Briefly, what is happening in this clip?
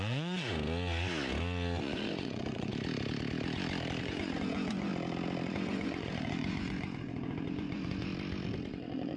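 Husqvarna 572 XP two-stroke chainsaw cutting into a black walnut trunk.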